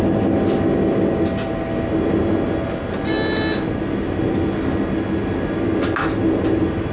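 Steady hum and rumble inside a train's driver's cab, with a brief high beep about three seconds in and a single sharp click near the end, the loudest sound.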